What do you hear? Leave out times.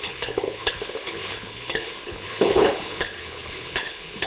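Chopped chilies and jalapeno sizzling in a hot, oiled pan as they are stirred, the utensil clicking and scraping against the metal.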